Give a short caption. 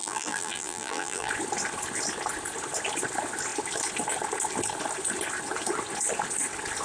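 Steady rain falling, with many irregular sharp ticks.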